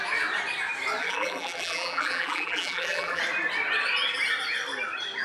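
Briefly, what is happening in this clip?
White-rumped shama singing a dense, unbroken run of varied whistles, chirps and quick rising and falling glides.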